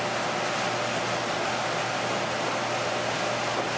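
TS Manufacturing Baby Blu lumber coater running: a loud, even machine noise with a constant low hum and a fainter steady higher tone.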